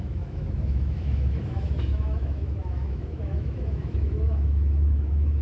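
Low, steady rumble of a running vehicle engine, louder over the last second and a half, with faint voices underneath.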